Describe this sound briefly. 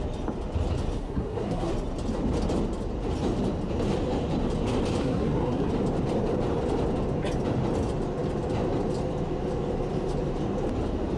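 New York City 7 subway train running between stations, heard from inside the car: a steady rumble with scattered clicks of the wheels over the rail joints and a faint steady whine.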